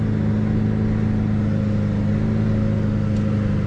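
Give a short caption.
Camper van engine working hard in low gear up a steep dirt climb, heard from inside the cabin, with the driver slipping the clutch at half-engagement.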